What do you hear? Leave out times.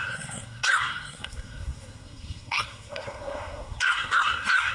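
Small dog yapping: short, high-pitched barks in quick runs of two or three, repeated throughout.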